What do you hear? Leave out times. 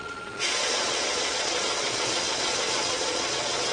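CNC milling machine's end mill cutting the engine block's head-gasket deck around a water hole, circular-interpolating the hole for repair: a steady high whine under a scraping cutting noise.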